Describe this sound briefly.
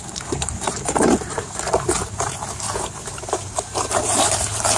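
Young domestic rabbits chewing on a whole head of cabbage: many small, irregular clicks of bites and leaf-tearing.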